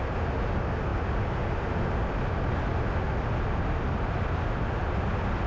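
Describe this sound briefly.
Steady low rumble of a moving vehicle, even and unbroken throughout.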